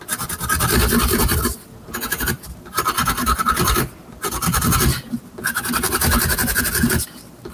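Colored pencil scratching faintly over corrugated cardboard in four short runs of quick shading strokes, with brief pauses between them.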